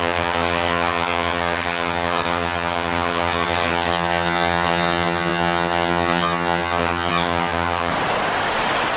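Sea surf washing steadily onto a rocky shore, with a few short high chirps about two, three and a half and six and a half seconds in.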